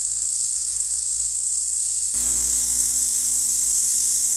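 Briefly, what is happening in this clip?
Hot air rework station blowing with a steady hiss while the NAND flash chip is desoldered from the flash drive's circuit board.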